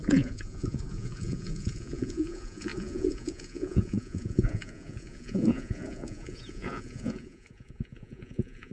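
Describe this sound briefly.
Water gurgling and sloshing, mostly low and muffled.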